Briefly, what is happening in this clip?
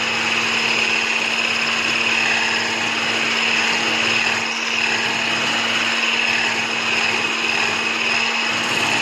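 Electric stick blender with a whisk attachment running steadily at one speed, a constant motor hum and high whine, as it whisks cherry purée into whipped cream in a stainless steel bowl.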